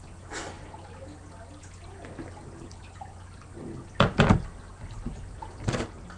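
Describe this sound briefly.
A few sharp knocks and bumps over a faint room background.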